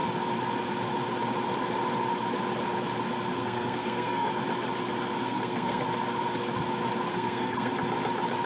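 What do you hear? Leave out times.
Small benchtop metal lathe running steadily with a constant motor and gear hum while steel is turned to a taper.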